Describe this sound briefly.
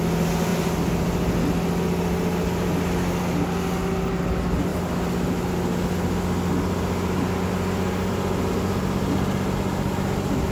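Inside a moving bus on a wet road: a steady engine drone with a continuous hiss of rain and tyre noise.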